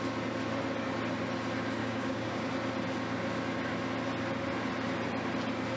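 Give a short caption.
Diesel engine of a Hitachi 470 long-reach demolition excavator running steadily, a constant drone with an even hum.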